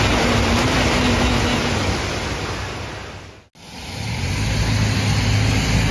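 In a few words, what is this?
rain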